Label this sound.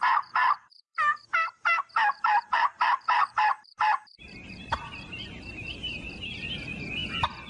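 turkey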